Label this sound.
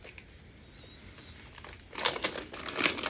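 plastic bag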